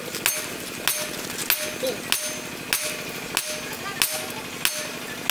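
Hand hammer striking a red-hot steel knife blank on an anvil, about ten sharp, evenly paced blows at roughly one and a half a second.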